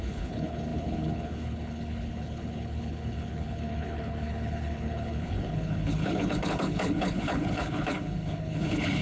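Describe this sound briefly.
Caterpillar 277D compact track loader's diesel engine running and working its hydraulics.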